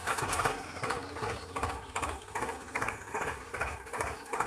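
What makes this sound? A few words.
tractor engine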